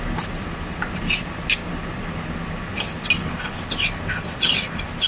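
Metal spoon stirring a thick honey, coconut oil and castile soap mixture in a stainless steel cup: faint, irregular scrapes and clinks of spoon against the cup wall.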